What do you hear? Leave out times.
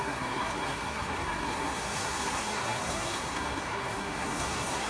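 Steady machinery noise in a factory workshop.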